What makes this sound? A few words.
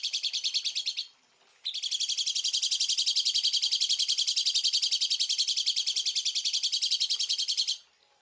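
songbird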